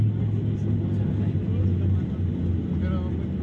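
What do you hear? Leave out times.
Cabin noise of a Boeing 737 rolling out on the runway just after landing.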